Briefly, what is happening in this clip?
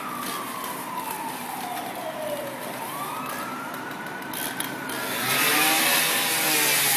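Fire hose spraying water onto a burning car, a loud hiss that comes and goes in spells as the nozzle works the hot engine bay.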